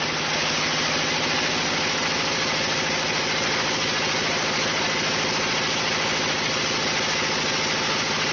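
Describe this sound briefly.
Band sawmill running steadily as its blade cuts lengthwise through a log: a continuous machine drone with an even hum beneath it.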